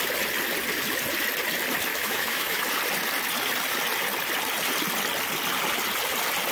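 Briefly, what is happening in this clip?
Shallow water running and splashing over boulders in a small cascade, a steady close-up wash of water noise.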